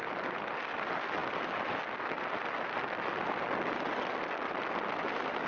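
Steady rushing wind and road noise of a motorcycle ride at speed, with no clear engine note standing out.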